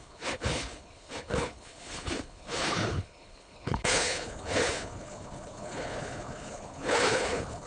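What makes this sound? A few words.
animal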